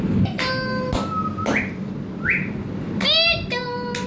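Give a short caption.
Indian ringneck parakeet giving short whistles and squeaky calls, some level and some rising in pitch, with sharp clicks scattered between them.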